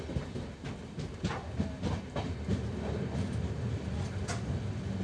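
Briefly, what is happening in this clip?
Passenger express coach running at speed: a steady rumble with the clickety-clack of wheels over rail joints, heard from the coach's open doorway.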